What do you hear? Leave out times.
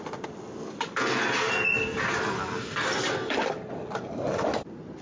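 Skateboard wheels rolling over concrete and a truck grinding down a steel stair handrail, with a brief high squeal of metal on metal.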